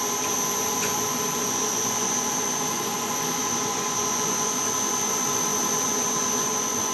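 Steady machine hum and whir of a running Liebert eXL 200 kVA UPS, with several constant high-pitched whining tones over it.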